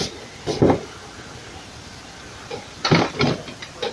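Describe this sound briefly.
Drawing tools handled and set down on a desk: a few short light knocks and clicks.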